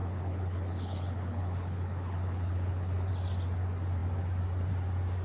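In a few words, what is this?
ambience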